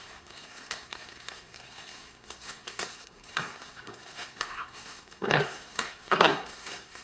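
Clear plastic packaging bag crinkling and rustling as it is handled and opened to get at the socks inside, with two louder bursts of crinkling about two thirds of the way through.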